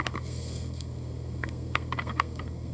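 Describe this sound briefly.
Scattered light clicks and short scratching sounds as a wax floor-repair crayon is melted against a hot glue gun's metal nozzle and the nozzle is worked into a dent in the wooden floor, over a steady low hum.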